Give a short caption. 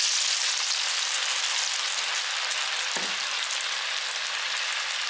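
Cornflour-and-masala-coated potato strips deep-frying in hot oil in a kadai.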